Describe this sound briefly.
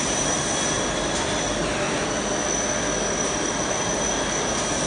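Servo-driven pad printing machine running: a steady mechanical hum and hiss with a constant high-pitched whine throughout, without distinct strokes or clunks.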